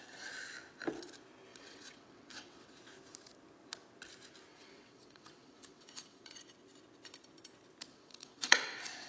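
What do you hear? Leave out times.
A large kitchen knife cutting and scraping aloe vera leaves on a cutting board, removing the spines: scattered slicing and scraping with sharp taps of the blade on the board.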